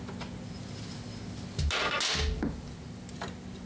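Metal parts of a snowblower's belt drive clanking as a pulley is worked off by hand, with a few light clicks and then one loud metallic clatter about two seconds in.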